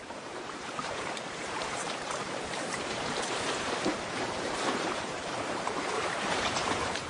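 Sea water washing over a rocky shore: a steady wash with faint scattered clicks, fading out near the end.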